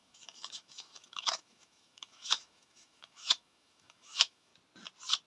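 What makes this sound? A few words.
playing cards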